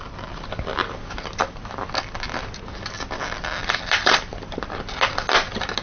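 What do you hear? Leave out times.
Small cardboard and paper jewellery packaging being handled and opened by hand: irregular rustling and crackling with several sharp snaps.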